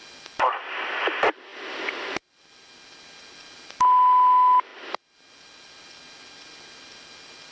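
Police radio channel hissing between transmissions, with a short burst of noisy static about half a second in and brief drop-outs where the carrier cuts. Near the middle, a loud, steady, single-pitch beep sounds for under a second.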